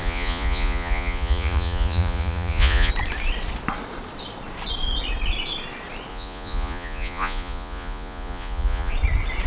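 Small birds chirping and calling in woodland, short repeated notes throughout, with a low rumble that swells twice and a few faint clicks.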